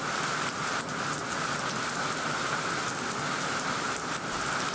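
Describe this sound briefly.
Heavy rain falling steadily on leafy plants and trees, a constant hiss of drops hitting leaves.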